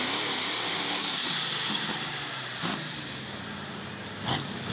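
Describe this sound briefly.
Turbocharged diesel engine of a pro stock diesel pulling truck at high revs under load, its pitch wavering.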